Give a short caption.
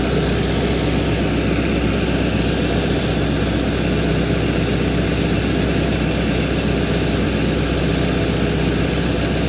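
Hitachi Zaxis excavator's diesel engine idling steadily while it holds a loaded bucket of concrete still.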